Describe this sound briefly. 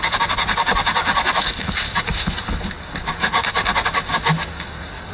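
Hand pull saw cutting through wood in quick, rasping strokes, worked one-handed.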